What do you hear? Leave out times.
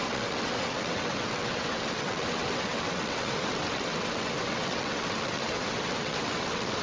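Torc Waterfall in heavy flow: water cascading down over rocks into a boulder-strewn pool, a steady, unbroken rush of white water.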